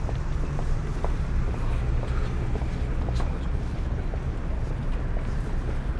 kojimachi, tokyo - lunch time
people walking around with lunch packages within white plastic bags
Chiyoda, Tokyo, Japan